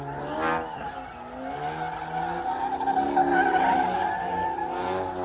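Tires squealing continuously as cars spin donuts, with engines revving up and down underneath.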